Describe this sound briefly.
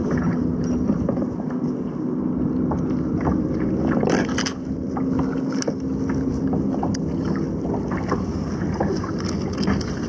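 Wind buffeting the microphone on a fishing kayak, with scattered knocks and rustles of handling gear and fish.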